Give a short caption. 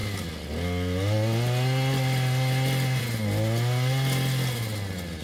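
Earthquake mini tiller's small gas engine working ground, revving up to high speed as the throttle is squeezed and dropping back to idle when it is released.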